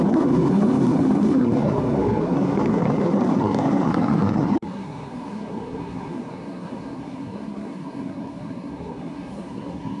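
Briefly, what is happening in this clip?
Articulated low-floor tram passing close by.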